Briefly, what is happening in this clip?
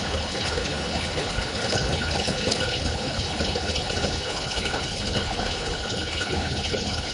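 Thin stream of water running steadily from a metal outlet pipe into the open mouth of a plastic jerrycan as it fills.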